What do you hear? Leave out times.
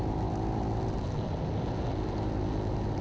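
A road vehicle's engine running steadily while driving at speed, with heavy wind and road rush over the microphone. The engine note shifts a few times.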